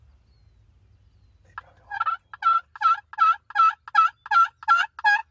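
A run of about ten loud, evenly spaced turkey yelps, starting about one and a half seconds in.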